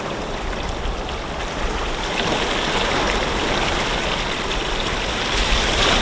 sea in springtime in Punta Secca (Santa Croce camerina, RG - Sicily, Italy) -April 2003
Punta Secca, Province of Ragusa, Italy